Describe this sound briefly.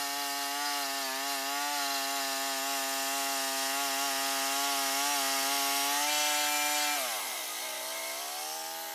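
Portable band sawmill cutting through a log, its gasoline engine running hard and steady as the band blade saws.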